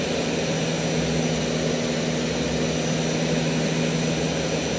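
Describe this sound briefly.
Canadair CL-415 water bomber's twin turboprop engines heard from inside the cockpit: a steady drone with an even, low propeller hum and a faint high whine.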